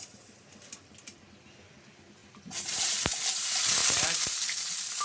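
Sugar sprinkled into hot oil in a kadai, with a faint hiss. About two seconds in, sliced onions drop into the oil and a loud, steady frying sizzle starts, with a couple of sharp knocks against the pan.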